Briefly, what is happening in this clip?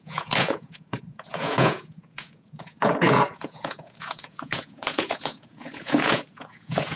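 Plastic shrink wrap being torn open and pulled off a cardboard box, crinkling and tearing in irregular bursts with sharp crackles.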